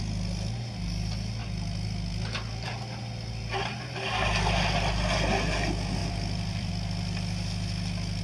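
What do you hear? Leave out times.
JCB 8050 mini excavator's diesel engine running steadily under hydraulic work as the machine dumps, swings and digs.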